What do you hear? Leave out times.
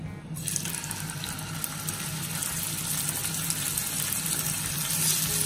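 Raw ribeye steaks sizzling in very hot olive oil in a frying pan.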